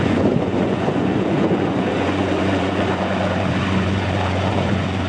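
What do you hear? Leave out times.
AH-1Z Viper attack helicopter flying past and away, its rotor and turbine sound blended with heavy wind on the microphone.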